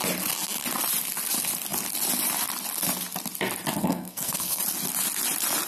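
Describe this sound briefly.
Plastic bubble wrap crinkling and rustling as hands unwrap a boxed puzzle cube.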